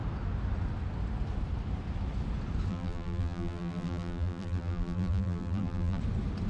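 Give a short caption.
Small Kawasaki Ninja sport bike's parallel-twin engine under way.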